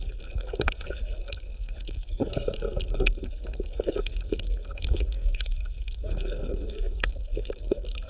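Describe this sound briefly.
Underwater sound.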